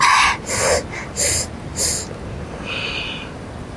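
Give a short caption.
Roasted eggshell being cracked and peeled off by hand: a series of short, scratchy bursts at uneven intervals.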